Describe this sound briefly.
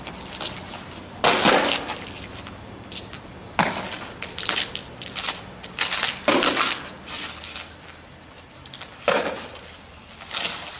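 Laminated car windshields lying on the ground being struck and crushed with a long-handled tool.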